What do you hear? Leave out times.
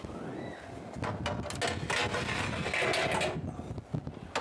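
Oven door opening, a metal baking tray scraping and rattling onto the oven rack, and the door being pushed shut. Sharp clicks and knocks.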